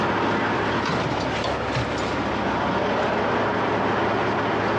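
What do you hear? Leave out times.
Steady running noise of heavy wrecker diesel engines.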